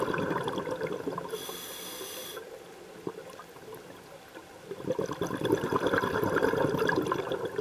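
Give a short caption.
Scuba diver breathing through a regulator underwater.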